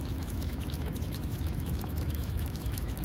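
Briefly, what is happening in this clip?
Cats lapping milk from a plate: a continuous run of quick, small wet clicks, over a steady low background rumble.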